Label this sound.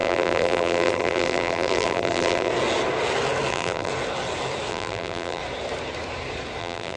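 model train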